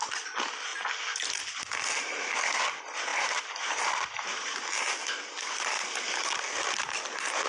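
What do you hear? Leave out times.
A slab of frozen matcha ice coated in milk powder being bitten and chewed: a dense, irregular run of crackling crunches.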